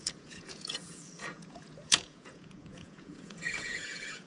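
Fishing rod and reel being handled during a cast: light clicks, one sharp click about two seconds in, then a short whir near the end as the reel is wound.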